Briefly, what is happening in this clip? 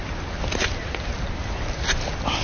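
Near quiet.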